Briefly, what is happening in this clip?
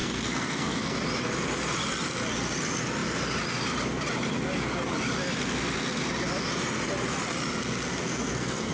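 Electric 1/10-scale RC dirt oval race cars with 17.5-turn brushless motors running laps, their motors whining up and down again and again as the cars pass and accelerate, over a constant noise with voices in the background.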